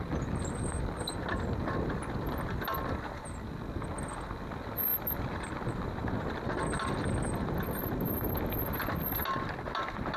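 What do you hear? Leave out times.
Mountain bike riding down a rough dirt and gravel trail, with wind rumbling on the microphone.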